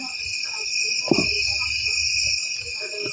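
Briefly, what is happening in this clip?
Crickets chirping steadily in several high-pitched layers.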